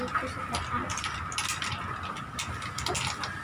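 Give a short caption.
Irregular plastic clicks and rattles from a ring light being handled and fitted onto its tripod mount, over a faint steady high hum.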